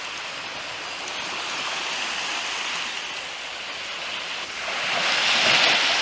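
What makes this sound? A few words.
waves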